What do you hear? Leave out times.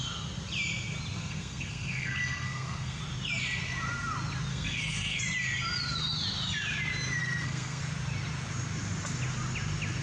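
Birds calling: many short, falling chirps, overlapping and repeating throughout, over a steady low hum.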